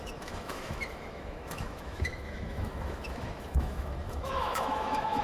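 Badminton rally: sharp racket strikes on the shuttlecock about once a second, and a heavy thud of a foot landing in a lunge a little before three and a half seconds in. Crowd noise swells near the end.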